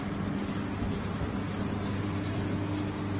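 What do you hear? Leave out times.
Engine and machinery of a self-propelled brick-moulding machine running steadily, with a constant low hum.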